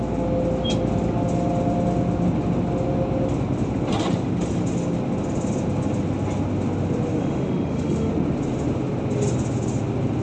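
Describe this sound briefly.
A car in motion, heard from inside the cabin: a steady rumble of engine and tyre noise, with the engine's pitch slowly rising and falling as the car speeds up and slows.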